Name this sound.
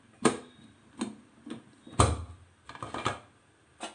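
pressure cooker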